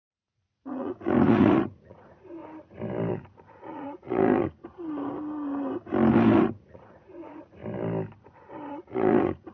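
A greater one-horned rhinoceros calling over and over: a series of short pitched calls, roughly one a second, some louder and some softer.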